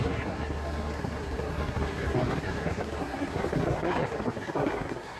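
Vehicle travelling along a road: a steady low engine hum under loud, uneven wind and road noise on the microphone. The sound cuts in suddenly just after the start.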